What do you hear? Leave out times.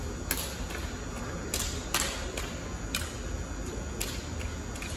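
Drill rifles being handled by a drill team: scattered light clicks and taps of hands striking and gripping the rifles, at irregular intervals, a dozen or so in all.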